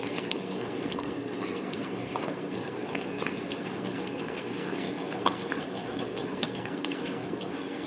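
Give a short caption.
A small dog licking and lapping spilled pie filling off the floor: a steady run of faint wet licks and smacks.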